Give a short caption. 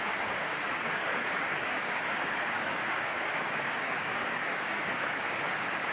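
Shallow mountain stream rushing over rocks, a steady, unbroken sound of running water.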